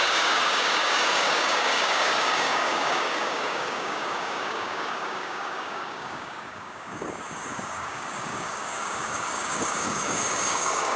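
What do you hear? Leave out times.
A train running past on the rails: steady wheel-on-rail rolling noise with some clatter and a thin squeal.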